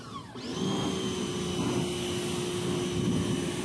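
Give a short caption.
Electric pressure washer running with a steady motor whine.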